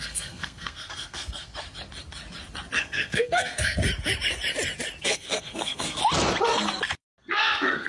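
People laughing in quick bursts that get louder partway through. Near the end, after a short break in the sound, a puppy makes short yips and whines.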